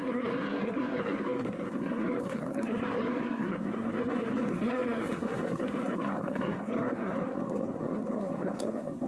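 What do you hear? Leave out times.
Wind buffeting the microphone in a steady rushing roar, with water sloshing and splashing around a person wading through a river.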